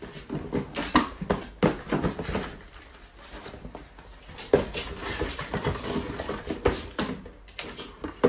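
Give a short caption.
Small cardboard boxes being handled, stacked and set down.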